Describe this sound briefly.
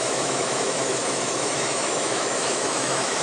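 Airbrush hissing steadily as it sprays a flat clear lacquer top coat, together with the steady rush of a spray booth's extractor fan.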